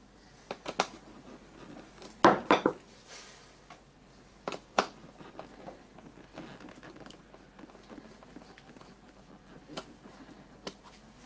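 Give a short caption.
Irregular clicks, taps and light knocks of hands handling a racing helmet and its plastic visor, with a few louder clicks spread through.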